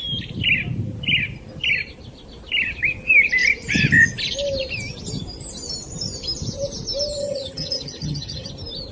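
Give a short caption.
Birdsong: several songbirds chirping.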